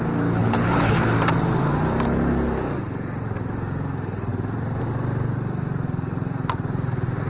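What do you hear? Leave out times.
Motorcycle engine running while being ridden along a narrow road, heard from on the bike, its pitch rising and falling with the throttle. A few sharp clicks and clatters stand out along the way.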